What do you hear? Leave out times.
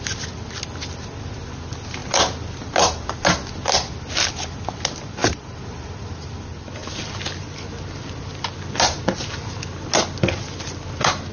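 Hands squeezing and poking slime, making sharp pops and clicks that come in clusters of several at a time, separated by quieter stretches of soft squishing.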